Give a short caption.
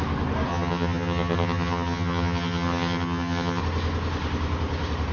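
Engine-driven drum concrete mixer running steadily, its drum turning a load of stone aggregate and concrete.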